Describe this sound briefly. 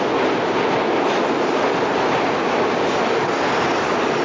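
Loud, steady city din: a continuous rumble with scattered rattling clicks, close to the sound of a train running on rails.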